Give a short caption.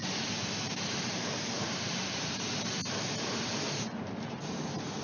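Gravity-feed compressed-air paint spray gun hissing steadily as paint is sprayed, breaking off briefly a few times, over a low steady hum.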